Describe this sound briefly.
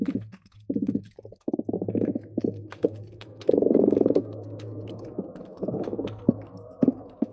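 Croakers calling underwater, picked up by hydrophones.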